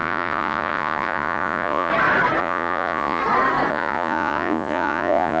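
Several people talking over one another and laughing, with a single voice standing out in the last two seconds.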